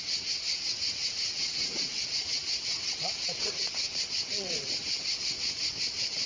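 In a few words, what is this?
cicada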